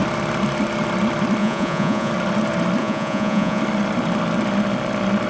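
Johnson 4 hp Seahorse two-stroke twin-cylinder outboard running steadily with its engine cover off, its exhaust churning the water in the test tank.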